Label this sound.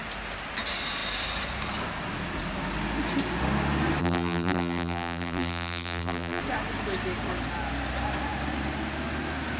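vehicle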